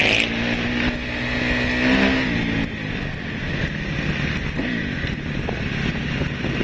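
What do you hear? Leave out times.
Dirt bike engine, heard from the rider's own bike, running through the gears. Its pitch climbs and drops again and again as the throttle opens and closes.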